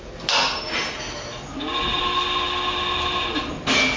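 Controls of a Pilous band saw: a sharp clack about half a second in, then an electric drive motor spins up, runs steadily for about two seconds with a whine and winds down, followed by more sharp clacks near the end. This is typical of the saw head being driven to a new position keyed in on the control panel.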